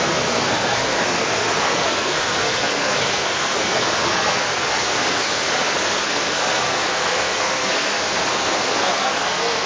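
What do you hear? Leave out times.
Tall waterfall pouring down a cliff onto rocks: a loud, steady rush of falling water.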